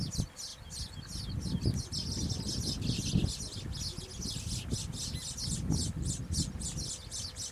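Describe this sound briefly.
A flock of baya weavers chattering at their colony of hanging woven nests.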